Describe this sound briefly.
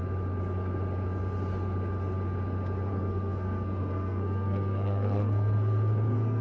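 Cabin sound of a CRJ-200 during pushback and engine start: a low drone whose pitch climbs slowly and steadily as a GE CF34-3B1 turbofan spools up, over a steady high whine.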